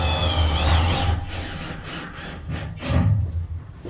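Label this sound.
louvre motor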